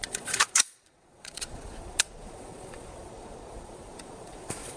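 Sharp metallic clicks and clacks from handling an AR-15 rifle: a quick cluster in the first second, a few more around two seconds in, and a single click near the end.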